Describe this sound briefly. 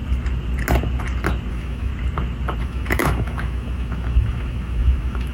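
A cat eating dry kibble: soft, scattered crunches as it chews.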